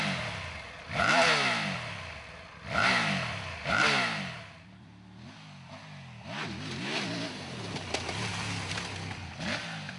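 Triumph Tiger 900 Rally Pro's three-cylinder engine revved sharply four times, each rev rising and falling away, then running on at part throttle with its pitch wavering up and down as the bike is ridden off-road.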